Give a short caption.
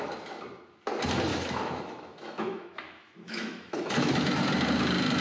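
1970 Evinrude Skeeter 440 snowmobile's opposed-twin two-stroke engine being pull-started on fuel fed in by hand. It fires in short bursts on the first pulls.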